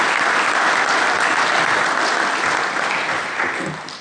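Audience applauding, the clapping thinning out over the last second or so, with a single thump near the end.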